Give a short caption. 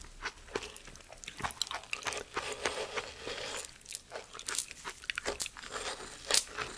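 Chewing of slimy raw aloe vera gel, a dense run of small crunches and clicks. A metal spoon scrapes the gel off the leaf at times.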